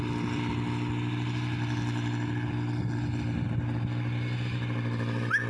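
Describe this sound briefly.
Rice combine harvester's engine running steadily at a constant pitch, a low even hum with overtones.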